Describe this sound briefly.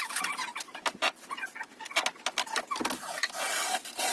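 Wallpaper scraper scraping at a wall and damp wallpaper tearing away, in irregular scratches and rips.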